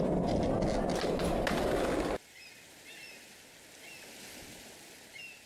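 Skateboard rolling: a steady rumble with clicks and one sharp clack just before one and a half seconds in, cutting off suddenly about two seconds in. After it comes a faint hiss with a few short high chirps.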